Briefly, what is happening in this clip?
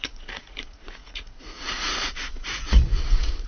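A mouthful of toast with hash brown being chewed, with many small crunches and mouth clicks.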